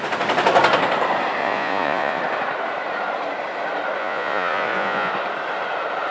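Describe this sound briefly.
Unrebuilt Bulleid Battle of Britain class three-cylinder Pacific steam locomotive 34067 Tangmere passing at speed.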